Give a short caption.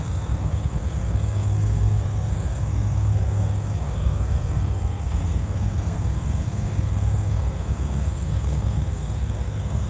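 Steady outdoor background noise: a low rumble that swells and eases slowly, under a thin, steady high hiss.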